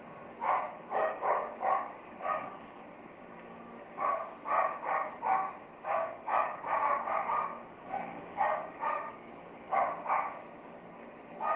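A dog barking over and over in quick runs of several barks, with short pauses between the runs.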